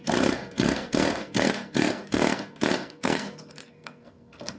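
Pneumatic air hammer with a rounded bit firing in short bursts, a little over two a second, driving a pin through a drive shaft yoke into place. The bursts stop about three and a half seconds in.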